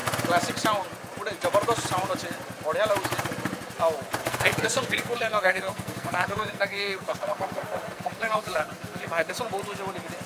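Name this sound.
motorcycle engine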